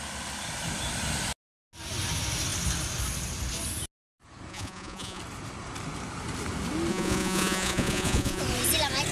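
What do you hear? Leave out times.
Street traffic: cars and motorbikes driving past with steady engine and tyre noise, and people's voices in the background.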